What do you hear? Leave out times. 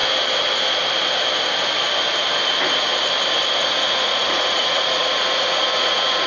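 Electric drive motor and gearbox of a 3-tonne welding positioner running steadily as the table tilts, a continuous whine made of several held tones.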